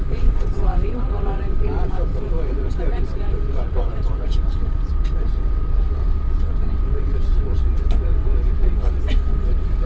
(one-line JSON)
{"title": "Acropoli-Syngrou, Athens, Greece - (533) Metro ride from Acropoli to Syngrou", "date": "2019-03-09 16:16:00", "description": "Binaural recording of a metro ride with line M2 from Acropoli to Syngrou.\nRecorded with Soundman OKM + Sony D100.", "latitude": "37.97", "longitude": "23.73", "altitude": "84", "timezone": "Europe/Athens"}